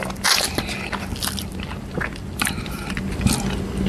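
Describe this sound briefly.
Close-up eating sounds of saucy instant ramen noodles: several long slurps of noodles being drawn into the mouth, with chewing and wet mouth clicks between them.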